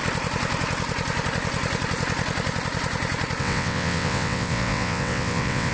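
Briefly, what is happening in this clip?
Single-cylinder diesel engine of a two-wheel power tiller running steadily under load, with a fast, even chugging rhythm as it drags a leveling board through paddy mud.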